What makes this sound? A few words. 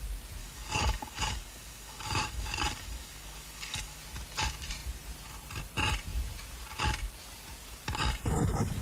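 carving chisel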